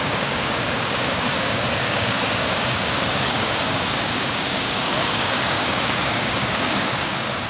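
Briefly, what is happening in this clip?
Steady rushing of a tall waterfall, over 100 m high, heard close to its edge.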